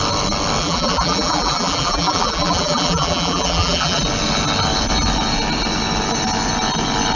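Ultrasonic cleaning bath running with a glass beaker in the water: a steady, high-pitched hiss with several fixed whining tones, the audible noise of the ultrasonic vibration in the liquid.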